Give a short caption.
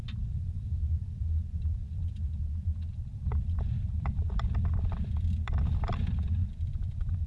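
Vehicle heard from inside the cabin while driving on a rough dirt road: a steady low rumble of engine and tyres, with scattered knocks and rattles as it goes over bumps and stones.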